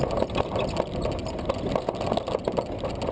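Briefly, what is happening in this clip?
WWII-style military jeep driving, its engine rising and falling in pitch.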